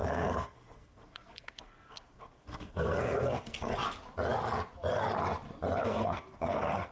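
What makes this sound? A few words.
dog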